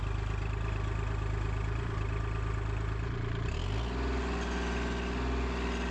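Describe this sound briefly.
Kubota compact tractor's diesel engine running close by as it works a front loader with pallet forks against a tree stump.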